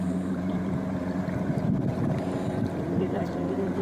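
An engine droning steadily at an even pitch, fairly quiet.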